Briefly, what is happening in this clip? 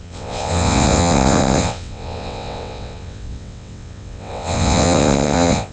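A sleeping teenage boy snoring.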